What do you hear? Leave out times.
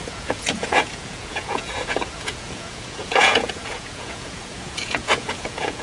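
Hands working with food and utensils: sharp clicks.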